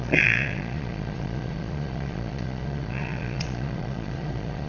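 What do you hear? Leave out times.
Steady low hum, with a few soft clicks and rustles of small plastic and card parts as discs are loaded into a toy disc launcher.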